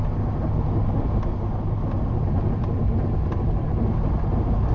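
Semi-truck diesel engine running at low speed as the truck rolls slowly, heard from inside the cab: a steady low rumble with a few faint clicks.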